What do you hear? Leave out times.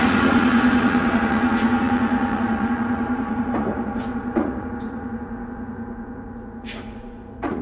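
A large gong ringing down after a heavy stroke, its many overlapping tones fading slowly and steadily.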